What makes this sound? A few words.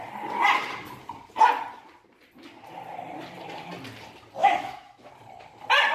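dog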